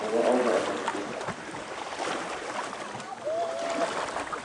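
Fast-running river water rushing and splashing around small boats. Brief voices are heard in the first moment, and there is a short held call about three and a half seconds in.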